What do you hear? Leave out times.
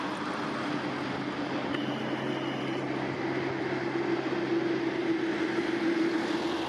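Road traffic: cars passing close by, their engine and tyre noise swelling and fading several times. Under them a steady low engine hum from the Kubota rice transplanter working the flooded paddy.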